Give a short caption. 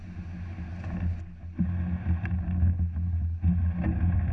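Strong wind buffeting the microphone, with breaking surf and a few sharp snaps.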